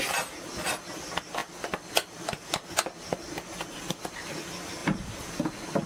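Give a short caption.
Irregular scraping and light knocking, a string of short strokes and clicks at uneven intervals, like hand work on a hard surface.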